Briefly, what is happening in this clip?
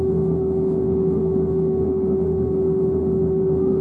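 Cabin noise inside an Airbus A320-214 in flight: the steady hum and rush of its CFM56 turbofan engines and the airflow, with one strong unchanging tone above it.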